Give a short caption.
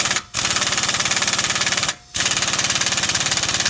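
Air impact wrench on a car's wheel lug nuts.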